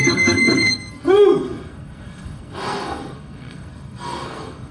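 A man breathing hard after an intense boxing interval round, catching his breath. A short high-pitched sound opens it, and a short voiced huff comes just after a second in. Then heavy exhales follow about every one and a half seconds.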